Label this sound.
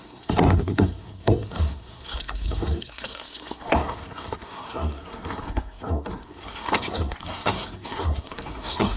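water filling jug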